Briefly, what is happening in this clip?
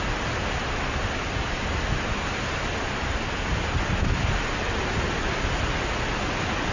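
Typhoon-force wind and heavy rain: a steady rushing hiss.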